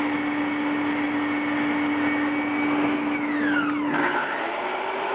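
Mafell Z5EC portable bandsaw's 2250 W motor running under load as its blade cuts down through a timber beam: a steady hum with sawing noise. About four seconds in there is a falling sweep and the hum settles slightly higher.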